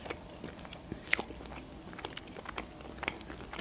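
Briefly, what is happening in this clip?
A person chewing a mouthful of food.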